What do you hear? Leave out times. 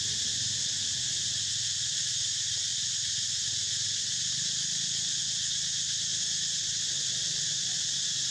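Insect chorus droning steadily at several high pitches.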